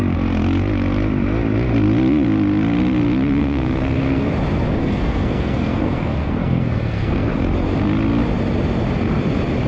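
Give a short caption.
Dirt bike engine ridden hard, revving up and falling back over and over with no pause.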